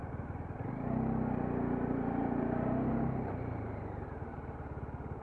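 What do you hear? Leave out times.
Motorcycle engine running under the rider, its pitch rising and falling with the throttle, over steady wind and road noise.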